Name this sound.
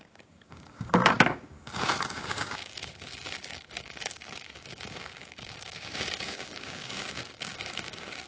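plastic bag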